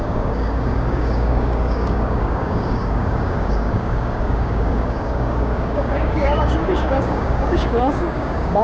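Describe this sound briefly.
Motorcycle engine running with steady wind and road noise on the bike-mounted camera's microphone, the Kawasaki Versys 650 parallel twin carrying the camera.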